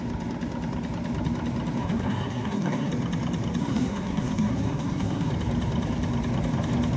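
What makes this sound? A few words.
engine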